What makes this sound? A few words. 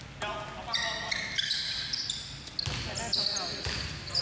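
basketball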